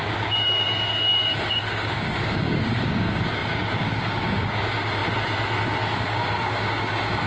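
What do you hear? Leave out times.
Plasser ballast cleaning machine running with a steady, loud diesel drone.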